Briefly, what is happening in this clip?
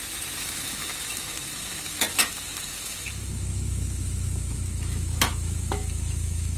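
Seasoned yellowtail fillets sizzling steadily in a small frying pan over a gas burner.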